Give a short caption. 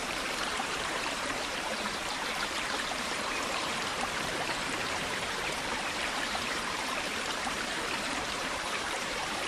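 Waterfall: falling water running in a steady, even rush with no breaks.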